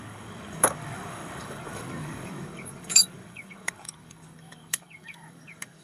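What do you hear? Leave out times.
Hyundai Atoz front brake caliper and pads being handled, giving a handful of sharp metallic clicks and knocks.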